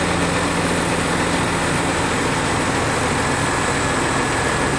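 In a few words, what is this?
bus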